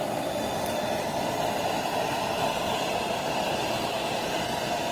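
Outdoor propane cooker burner running under a large pot of water at a rolling boil: a steady, even rushing noise.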